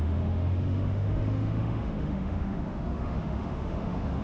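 A motor vehicle's engine hums low and steady, fading out about two seconds in, over steady wind and road noise from riding a bicycle.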